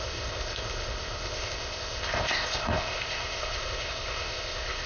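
Kitchenware knocks: a few sharp knocks about two seconds in, from a ceramic bowl and a silicone spatula being handled over a plastic blender jar. A single light click comes about half a second in, and a faint steady hiss runs underneath.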